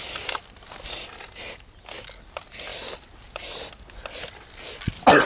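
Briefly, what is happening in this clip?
Aerosol spray paint can hissing in a dozen or so short, irregular bursts as a line is sprayed on a wall.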